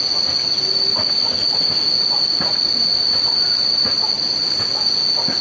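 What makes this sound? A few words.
rooster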